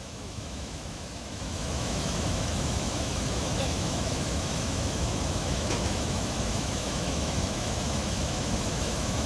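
Turbulent floodwater of a river in spate rushing and churning past a barrage's gates, a loud steady rush of water. The sound drops out for an instant at the start and is softer for about two seconds before settling at full level.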